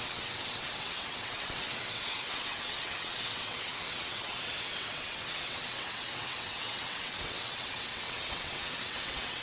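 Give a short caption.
Homemade AC spark-gap Tesla coil with water-bottle capacitors running.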